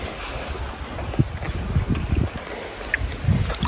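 A white zebu-type cow drinking from a muddy pond: soft, irregular gulps and water sloshing at its muzzle, a few louder ones near the end, over a low wind rumble on the microphone.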